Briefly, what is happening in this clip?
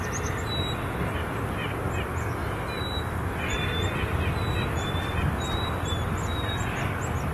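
Wild birds chirping and calling in short, high notes scattered all through, over a steady low background rumble.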